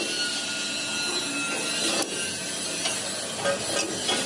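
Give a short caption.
Workshop tool noise from metalworking.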